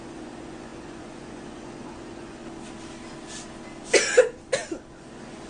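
A person coughing twice in quick succession, about three and a half seconds in, over a steady low hum.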